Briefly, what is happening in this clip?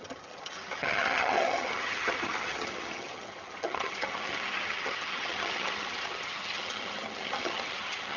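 An SUV's engine heard from a distance, revving up and easing off several times as it slides through snow, under a steady hiss.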